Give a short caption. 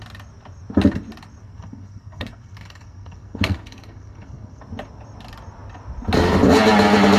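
2000 Yamaha YZ250 single-cylinder two-stroke dirt bike being kickstarted from cold: a string of kicks, each a thump, several of them loud.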